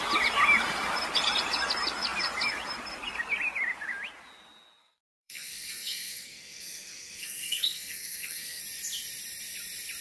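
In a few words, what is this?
forest ambience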